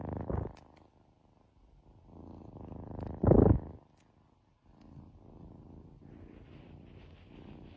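Kitten purring close to the microphone, in swelling and fading waves with short pauses between them, with one louder rush about three seconds in.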